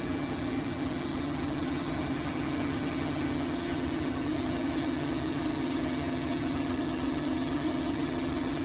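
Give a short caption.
Boat engine running steadily at an even pitch, heard from on board while under way.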